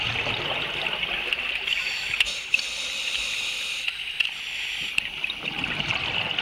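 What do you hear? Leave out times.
Underwater scuba breathing.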